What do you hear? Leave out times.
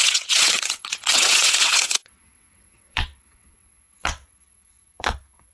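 A foil crisp packet crinkling as it is crushed in the hand.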